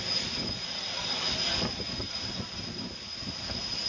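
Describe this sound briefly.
Jet noise from a Boeing C-17 Globemaster III's four turbofan engines as the big transport flies low toward the crowd: a steady rushing noise with a rumbling low end.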